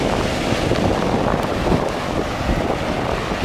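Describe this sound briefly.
Wind buffeting the microphone over the steady wash of ocean surf.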